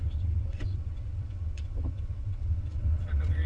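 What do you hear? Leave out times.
Low, steady road and engine drone heard inside the cabin of a moving Ford F-150 as it is driven, with quiet conversation over it.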